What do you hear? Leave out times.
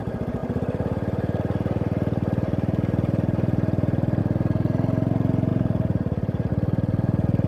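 Motorcycle engine running on a ride.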